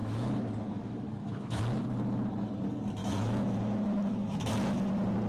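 Drift car's engine revving hard under load, its pitch shifting up and down, with surges of noise about every second and a half.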